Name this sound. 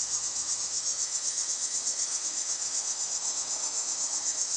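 insects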